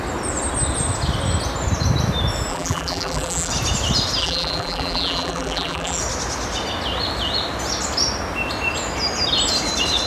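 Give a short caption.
Several songbirds singing together, many quick high notes and trills overlapping throughout, over a steady low background noise.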